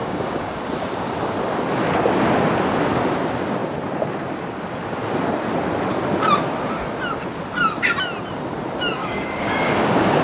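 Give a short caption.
Ocean waves washing on the shore in a steady rush that swells and eases.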